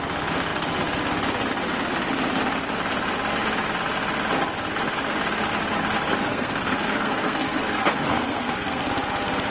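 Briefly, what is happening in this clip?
A coconut husk crushing machine (hammer mill) driven by a small single-cylinder diesel engine, running steadily while husk is fed in and ground.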